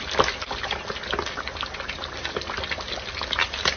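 Whole fish deep-frying in a wok of hot oil: the oil bubbles steadily with frequent sharp crackles and pops, a few louder ones near the end as the fish is lifted out with tongs.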